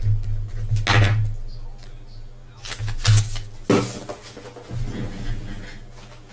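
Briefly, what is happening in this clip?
A low steady hum with a few scattered knocks and short rustles of things being handled.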